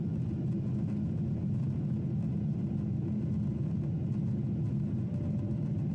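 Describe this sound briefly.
Steady, deep cabin noise of a Boeing 747 in flight: engine and rushing-air noise heard from a window seat, even in level throughout.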